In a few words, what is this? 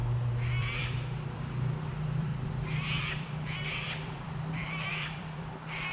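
bird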